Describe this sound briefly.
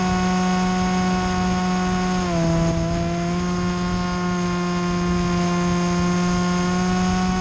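Radio-controlled model aircraft's motor and propeller whining steadily in flight, heard from its onboard camera.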